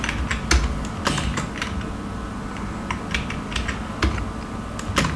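Computer keyboard being typed on: irregular single key clicks and short runs of keystrokes as a line of code is edited, over a faint low hum.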